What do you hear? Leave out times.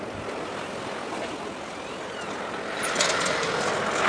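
Steady wind and surf noise at the shoreline.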